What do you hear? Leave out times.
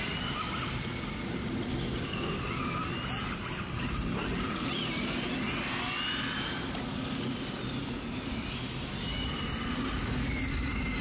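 Several 1/10-scale Tamiya TT-02 electric touring cars racing, their motor and gear whine rising and falling again and again as they speed up and brake.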